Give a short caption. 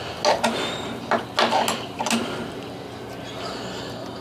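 A metal speed square and a putty knife being set down and shifted on a table saw top.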